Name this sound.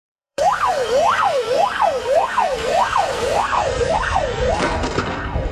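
siren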